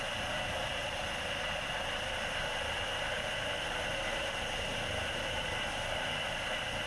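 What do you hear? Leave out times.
Helicopter running steadily in a hover, heard from on board: a constant engine and rotor noise with a steady high whine.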